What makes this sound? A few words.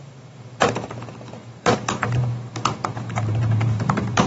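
computer keyboard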